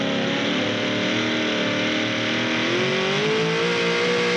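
Supercharged engine of a modified four-wheel-drive pulling truck running at high revs while the truck pulls the sled. Its pitch climbs about three seconds in, then holds steady.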